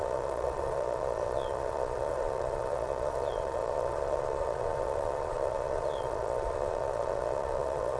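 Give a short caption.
Steady radio static hiss with a constant single tone running underneath, unchanging throughout, from the analogue wireless video link's audio channel.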